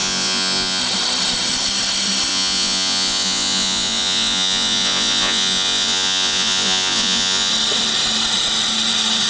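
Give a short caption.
Burrito label-wrap machine running, a steady high whine and hiss from its drive and label feed, with a few sharp clacks from its mechanism.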